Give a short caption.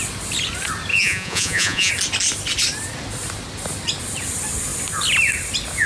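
Parrots chirping: scattered short, quick calls that rise and fall, over a faint high hiss that comes and goes.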